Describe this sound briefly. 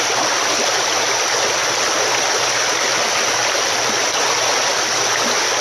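Shallow creek water flowing steadily over rocks.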